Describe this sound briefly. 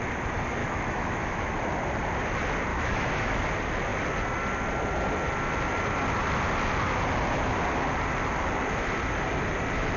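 Bixler 2 foam RC plane in flight, heard from its onboard camera: a loud, steady rush of air over the microphone mixed with its brushless electric motor and propeller.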